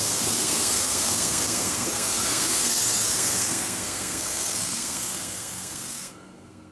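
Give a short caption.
Anest Iwata WS-400 Series 2 gravity-feed spray gun spraying a single atomization test pass onto paper: a steady hiss of atomizing air that swells and eases as the gun sweeps across the panel.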